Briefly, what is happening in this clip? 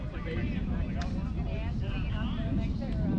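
Indistinct voices of players talking at a distance, over a steady low rumble of wind on the microphone.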